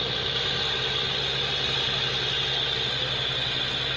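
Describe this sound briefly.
Truck-mounted borewell drilling rig and its air compressor running: a steady low engine drone under a strong hiss of compressed air.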